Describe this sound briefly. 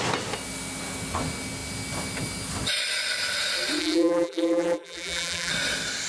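Southern Railway 2-8-0 consolidation steam locomotive working toward and past at close range, its exhaust and rail noise swelling steadily.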